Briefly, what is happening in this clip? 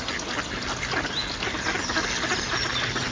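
A group of young mallard ducks quacking and calling while feeding.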